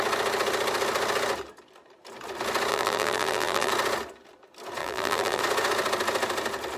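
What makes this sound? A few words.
sewing machine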